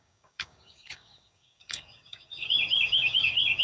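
A few short sharp clicks, then about halfway through a bird starts chirping loudly in a quick repeated run of high notes, about six a second.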